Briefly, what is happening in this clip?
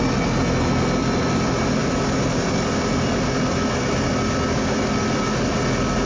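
LG system air conditioner outdoor unit (LRP-N2908M2) running with its compressors and fan on: a loud, steady mechanical hum and whir.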